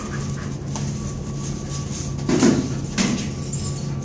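A dog searching among plastic boxes on a hard floor, heard over a steady low room hum. There are two short soft sounds about two and a half and three seconds in.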